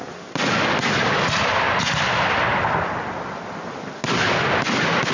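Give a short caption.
Aerial fireworks display: shells launching and bursting in a dense, rapid barrage of bangs.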